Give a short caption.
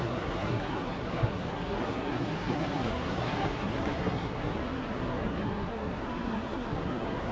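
Steady, loud rush of whitewater rapids churning around the boat.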